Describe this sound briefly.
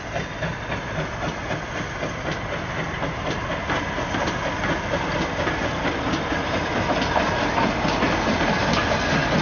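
British Rail Class 50 diesel locomotive, with its English Electric 16-cylinder engine running as it approaches hauling a train of stock, growing steadily louder.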